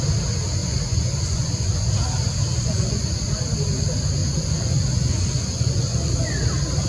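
Steady high-pitched buzzing chorus of forest insects, over a low steady rumble.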